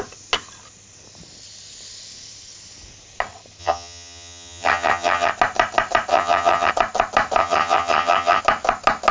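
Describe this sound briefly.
Chef's knife rapidly slicing an onion thin on a slatted wooden cutting board.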